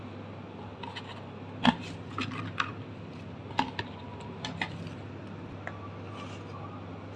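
Eggs lifted out of a plastic egg tray and set into a bowl: faint, light clicks and taps of eggshell against plastic, scattered irregularly, now single, now in quick little clusters.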